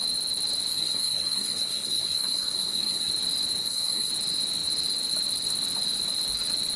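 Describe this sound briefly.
Crickets trilling steadily and faintly, one continuous high-pitched chirr.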